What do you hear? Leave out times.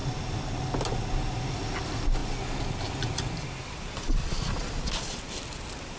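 Scattered sharp clicks and a few louder knocks, irregularly spaced, over a faint steady low hum in a car cabin.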